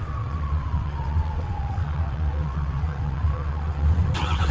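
A police siren wailing, its pitch sliding slowly down and then swinging up and down again, over the steady low rumble of an idling vehicle engine. A brief burst of noise comes near the end.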